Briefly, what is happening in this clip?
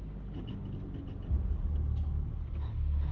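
Cabover Peterbilt 362's diesel engine heard from inside the cab as the truck drives and slows.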